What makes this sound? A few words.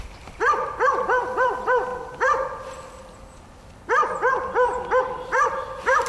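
dog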